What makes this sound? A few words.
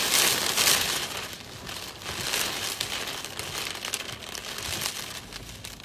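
rain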